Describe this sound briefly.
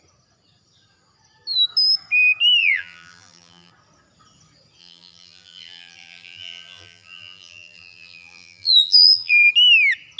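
Oriental magpie-robin (kacer) singing.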